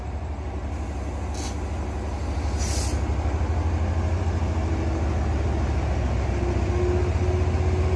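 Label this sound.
locomotive engine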